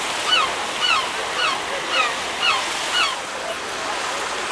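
A gull calling a quick series of short yelping notes, about two a second, that stops a little over three seconds in, over a steady background hiss of surf and wind.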